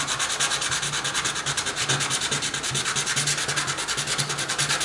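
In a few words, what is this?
sandpaper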